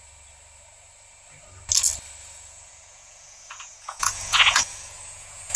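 Sharp clicks and cracks as a car tyre rolls over kitchen knives with plastic handles on asphalt: one crack about two seconds in, a quick cluster a little after four seconds, and another pair near the end, over a faint low rumble from the tyre.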